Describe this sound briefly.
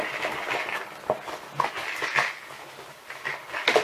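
Fishing tackle being set down and shuffled on a wooden desk: hard plastic tackle boxes and metal tools clattering and clinking in a string of short knocks and rattles.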